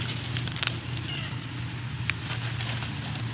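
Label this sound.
dry leaves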